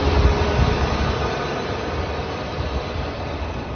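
Wind rumbling and hissing on a phone's microphone, easing off gradually as the phone comes in from the open balcony.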